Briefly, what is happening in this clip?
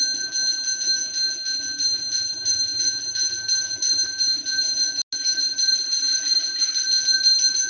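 Temple bells ringing in a fast, unbroken jangle during the puja.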